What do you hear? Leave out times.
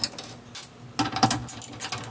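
Hand screwdriver backing out the screws that hold a TV main board to its sheet-metal chassis: a run of small, irregular metal clicks and scrapes.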